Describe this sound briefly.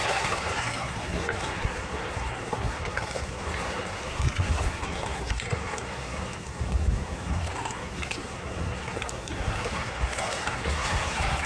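Outdoor harbour ambience: gusts of wind rumbling on the microphone, coming and going irregularly over a steady rush of noise.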